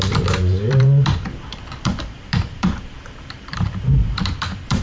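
Typing on a computer keyboard: keys clicking in quick, irregular runs.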